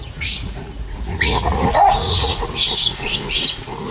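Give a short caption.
Chacma baboons calling.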